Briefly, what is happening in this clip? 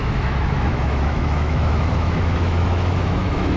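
Motorcycle engine running steadily while riding at about 25 mph, with constant wind and road rush.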